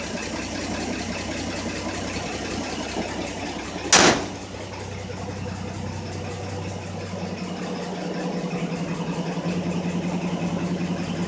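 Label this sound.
truck engine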